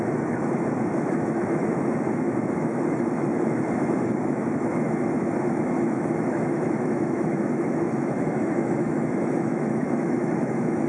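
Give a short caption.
Steady in-flight cabin noise of a Boeing 747-400 heard from a window seat over the wing: the even roar of the Rolls-Royce RB211 turbofans and rushing air.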